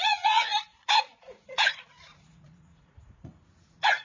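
French bulldog giving a run of high, squeaky, dolphin-like yelps that bend up and down in pitch, then three short sharp yelps spaced out over the next few seconds.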